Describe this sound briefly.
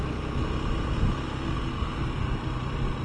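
Honda XRE 190 motorcycle's single-cylinder engine running steadily at road speed, heard from the rider's seat.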